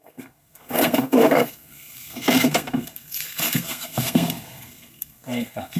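Silence for about a second, then a man talking in short phrases.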